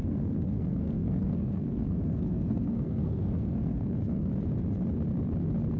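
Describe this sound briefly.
Jet airliner engine noise heard from inside the passenger cabin: a loud, steady low rumble with no break as the plane moves along the airport.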